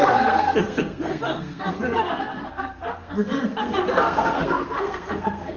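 Studio audience laughing at a punchline, loudest at first and then easing off.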